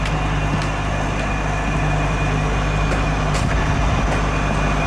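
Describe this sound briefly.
Steady low mechanical hum of running machinery.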